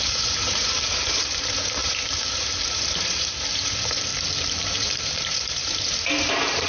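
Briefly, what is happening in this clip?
Chopped shallots and onions sizzling in hot oil with whole spices in a pressure cooker, being stirred.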